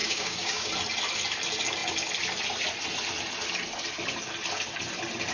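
Bath tap running steadily, water pouring into a bathtub as it fills with bubble bath.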